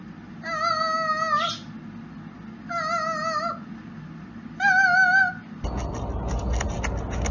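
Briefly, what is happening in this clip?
A cockatiel calling.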